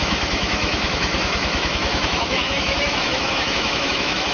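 Engine-driven portable bandsaw sawmill running steadily, its band blade cutting lengthwise through a waru (sea hibiscus) log. An even low pulsing from the engine sits under a steady hiss of the blade in the wood, and the pulsing weakens a little about three seconds in.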